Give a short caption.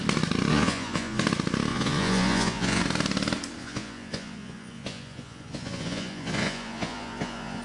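Scorpa trials motorcycle engine revving up and down in short blips as the bike is ridden over rocks.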